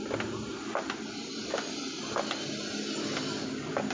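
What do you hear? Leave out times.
Footsteps on a concrete path.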